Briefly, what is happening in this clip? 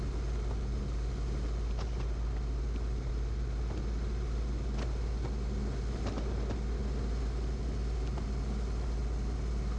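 Motorcycle engine running steadily at cruising speed, under a loud, steady rush of wind and road noise on a camera mounted low by the front fork.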